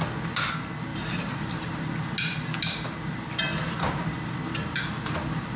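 Metal spoons clinking and scraping against a ceramic plate and a cooking pot, several short clinks spread through, over a steady low hum.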